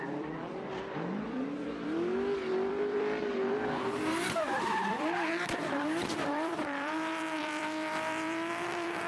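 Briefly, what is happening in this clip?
Nissan Skyline R32's RB26 twin-turbo straight-six revving hard through a drift, its pitch rising and falling with the throttle over squealing tyres.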